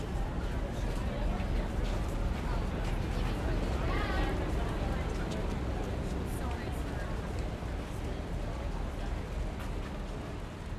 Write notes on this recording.
Sounds of the Rockaway Ferry docking at Wall Street/Pier 11.